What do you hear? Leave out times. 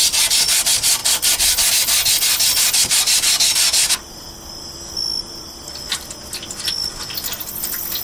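Hands rubbing and scrubbing the rusty metal parts of an antique hand food press, with scattered clicks and light knocks.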